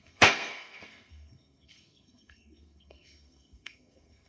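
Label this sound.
firecracker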